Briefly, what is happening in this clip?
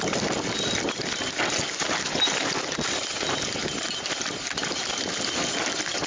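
Mountain bike riding fast down a rough dirt forest trail: tyres rumbling over the ground with a constant clatter of knocks and rattles from the bike over bumps.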